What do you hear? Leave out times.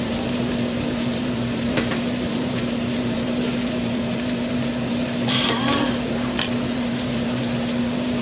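Food sizzling and frying in a pan: a steady hiss over a low hum, with a few light clicks of tableware.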